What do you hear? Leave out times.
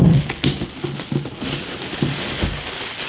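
Plastic shrink wrap being torn and peeled off a cardboard box and crumpled in the hands, an irregular crinkling and crackling.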